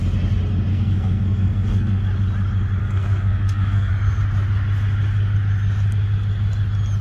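A vehicle engine idling steadily, a low even hum with a few faint ticks over it.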